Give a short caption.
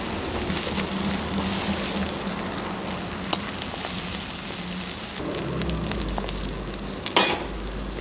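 Egg and bread frying on a hot flat-top griddle.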